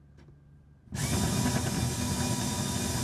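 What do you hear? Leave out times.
Cordless drill driving a bi-metal hole saw up into the underside of a cabinet. After a few light clicks and a brief blip of the trigger, it cuts in three stop-start runs, the last one long, with the saw teeth chattering as they bite.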